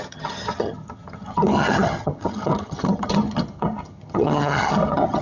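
Close rubbing and scraping handling noise of hands fitting a plastic hose clamp onto the return pump hose, in two stretches with a short pause between. A low steady hum is heard before the handling starts.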